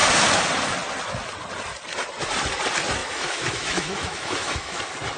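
Heavy water splashing as a person plunges into a lake, loudest at first and fading over about two seconds into uneven churning and splashing as he struggles in the water.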